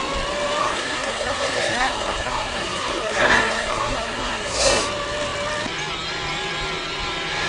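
Specialized Creo e-road bike's mid-drive motor whining under load on a steep climb, a steady tone that wavers slightly and shifts lower in pitch about five and a half seconds in, over tyre and wind noise.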